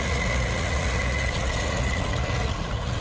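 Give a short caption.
Diesel engines of a JCB 3DX backhoe loader digging and loading soil and a John Deere tractor, running with a steady low drone.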